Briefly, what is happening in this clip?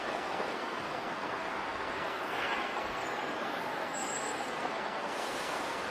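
Double-decker buses running past on a busy city street, a steady wash of engine and tyre noise.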